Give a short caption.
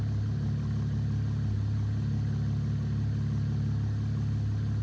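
The 3.6-litre V6 of a 2012 Chevrolet Camaro with a muffler delete, idling steadily after a cold start. The unmuffled exhaust gives a loud, raspy drone.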